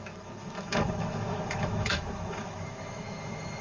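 Mercury outboard motor running steadily at low speed, with two sharp knocks about a second apart.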